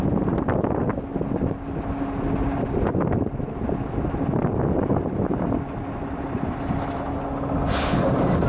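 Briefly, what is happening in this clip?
A 2007 Mack Granite dump truck's 12-litre inline-six diesel running.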